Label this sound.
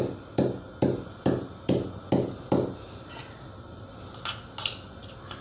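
mortar and pestle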